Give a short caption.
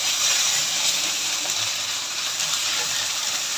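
Grated radish frying in a non-stick wok, a steady sizzle as a steel ladle stirs it.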